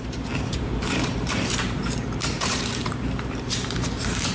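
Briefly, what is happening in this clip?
A person biting and chewing a thin, crunchy stick snack.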